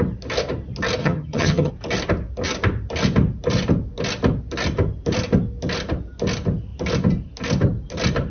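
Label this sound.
ratchet wrench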